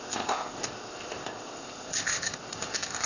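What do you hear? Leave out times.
Clicks and light knocks of metal vacuum accessories being handled and fitted together: a stainless-steel floor wand pushed into the hose cuff.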